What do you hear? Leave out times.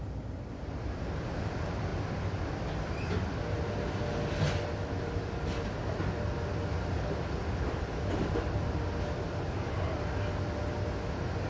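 Amtrak passenger train running, heard from inside the car: a steady low rumble of wheels on the track.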